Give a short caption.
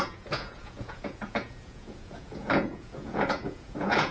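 The steel gland of a mini Kobelco excavator's hydraulic boom cylinder being unscrewed from the barrel by hand and with channel-lock pliers.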